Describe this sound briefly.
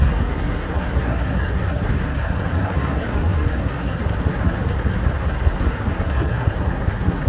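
A fishing boat's engine running steadily with a low drone.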